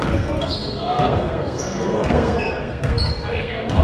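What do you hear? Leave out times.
Basketball game in a gym.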